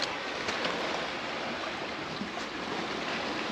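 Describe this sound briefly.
Sea waves washing over a rocky, pebbly shore: a steady rush of surf and sloshing water.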